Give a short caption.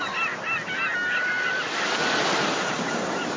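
Waves washing on a shore, rising and falling in swells.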